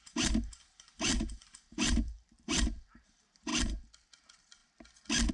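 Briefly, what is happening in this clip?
Airsoft rifle firing single semi-automatic shots, about ten in all at an uneven pace.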